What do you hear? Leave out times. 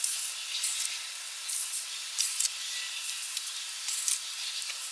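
Dry sand being scooped and poured into a small bucket to fill a sand thermal-mass heater.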